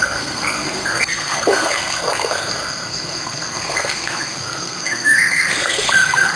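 Birds chirping in short rising and falling calls over a steady high insect drone. A few brief sloshes and splashes come from wading in a shallow stream about one to two seconds in, and the bird calls grow busier near the end.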